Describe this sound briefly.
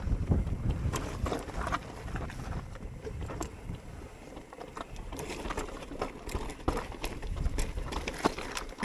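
Mountain bike rattling and knocking over a rocky trail, tyres crunching on loose stones, with wind rumbling on the microphone.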